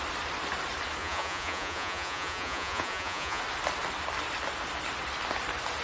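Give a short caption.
Steady rainfall: an even hiss of rain with scattered individual drop taps.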